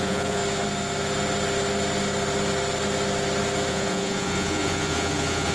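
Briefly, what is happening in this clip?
Zanussi Jet System ZJ1217 washing machine on a spin-only cycle set to 1200 rpm, its motor and drum running with a steady hum and whine.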